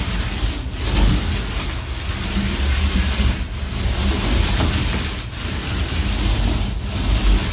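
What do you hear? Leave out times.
Thick paint roller loaded with paint rolling across a drywall wall.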